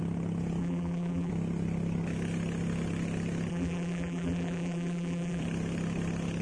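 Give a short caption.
A boat's engine running steadily at constant speed, with one strong low hum.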